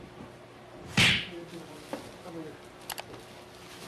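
Plastic wrapping on pressure washer parts being handled and pulled out of a cardboard box: a loud plastic swish about half a second in, then a few light clicks later on.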